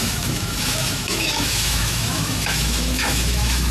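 Fried rice sizzling in a pan, stirred and tossed with a metal spatula that scrapes against the pan a few times.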